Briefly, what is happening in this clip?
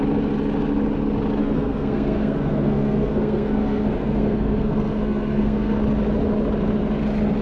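A helicopter flying near a large ship, giving a steady, droning hum with several steady tones that fade somewhat later on.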